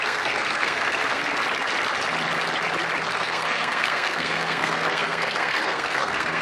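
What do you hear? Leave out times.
Sustained applause from a crowd, a dense, even patter with no break.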